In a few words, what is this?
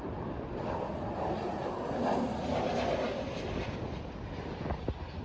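jet airliner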